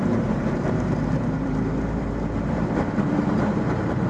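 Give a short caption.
MAN 16.370 HOCL coach on the move, heard from inside the passenger cabin: a steady low rumble of diesel engine and road noise.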